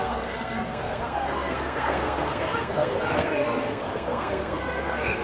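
Indistinct chatter of several spectators' voices at a steady, moderate level, with no single voice clear.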